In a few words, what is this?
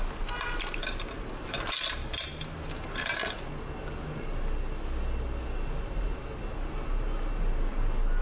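lobster shell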